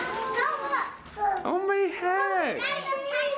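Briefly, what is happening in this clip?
Young children's high-pitched voices, talking and calling out without a break, pitch swooping up and down, with no clear words.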